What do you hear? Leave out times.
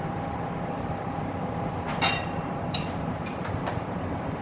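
Metal cooking utensils clinking and knocking against metal pots and bowls as a chef works: a few sharp clinks, several ringing briefly.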